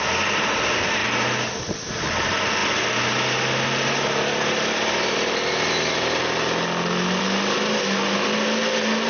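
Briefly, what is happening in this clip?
Diesel Ford pickup engine revved up and held at high revs during a burnout, with the rear tyres spinning on the pavement.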